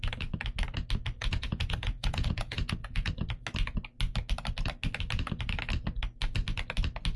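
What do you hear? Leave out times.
Typing on a Xinmeng M87Pro mechanical keyboard with Gateron EF Grayish linear switches and DSA-profile PBT keycaps.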